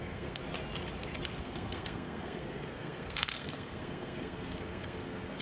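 Small clicks and taps of metal parts being handled on a steel workbench. About three seconds in there is a short crinkle of a plastic hardware bag. A steady shop hum runs underneath.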